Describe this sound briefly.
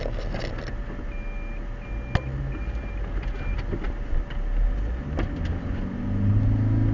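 Car driving, heard from inside.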